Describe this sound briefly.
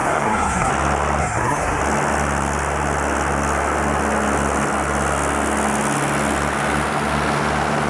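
Diesel engines of two Mahindra Arjun 555 tractors running under heavy load as they pull one mouldboard plough in tandem for deep ploughing.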